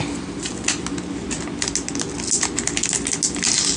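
Clear plastic protective wrap on a laptop crinkling and crackling as it is peeled off by hand, quiet at first, then from about two seconds in a quick run of sharp crackles.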